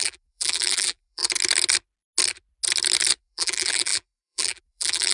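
Poker chips being shuffled by hand: bursts of rapid clicking clatter as the chips interleave, in a repeating pattern of one short burst and then two longer ones about every two seconds, with dead silence between.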